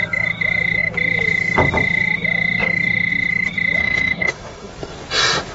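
Night-time chorus of frogs: a steady high trill with short regular breaks over a low hum. It cuts off abruptly about three-quarters of the way through, followed by a brief hiss.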